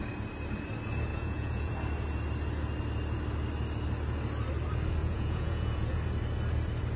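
Rice combine harvester's diesel engine running steadily under load while its unloading auger feeds grain into a truck. The hum deepens and grows louder about a second in, with a faint high whine slowly rising in pitch.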